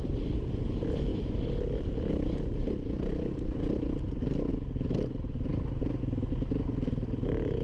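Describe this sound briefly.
Four-stroke enduro dirt bike engine running as the bike is ridden along a rough dirt trail. The engine note swells and dips as the throttle changes, with some clattering from the bike over the rough ground.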